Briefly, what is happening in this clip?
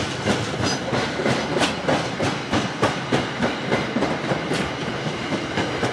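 MBTA commuter rail train passing close by.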